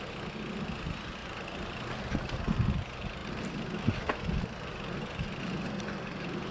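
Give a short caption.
Wind buffeting the microphone, with the rattling and irregular knocks of a bike rolling over a rough dirt trail.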